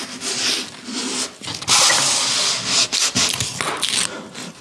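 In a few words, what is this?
cordless drill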